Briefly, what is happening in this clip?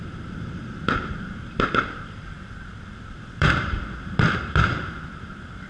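Aerial firework shells bursting: about a dozen sharp booms spread out.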